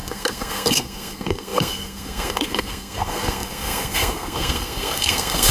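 A hard plastic tackle box being handled and shut: a series of sharp clicks and knocks as the lid comes down and the latches snap, with clothing rustling close to the microphone. A steady low hum stops about three quarters of the way through.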